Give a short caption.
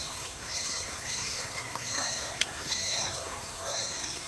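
A bird calling over and over.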